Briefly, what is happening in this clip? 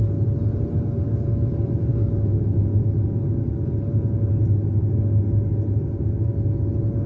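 Steady drone of an airliner's engines heard from inside the cabin.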